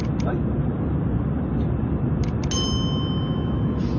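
Steady airliner cabin noise from the engines and airflow, with a cabin chime ringing once near the end and holding a clear tone.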